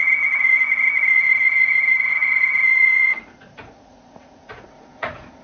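A steady high-pitched radio tone, like a beep held on, from an amateur radio station's receiver speaker. It cuts off suddenly about three seconds in, leaving a low hum and a few faint clicks.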